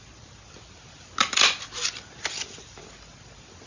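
Handheld dragonfly craft punch cutting through card stock: two quick sharp snaps about one and a half seconds in, then a few softer clicks.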